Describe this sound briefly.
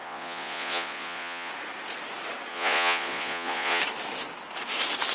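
Rustling and scraping handling noise from someone moving about under a vehicle with the camera.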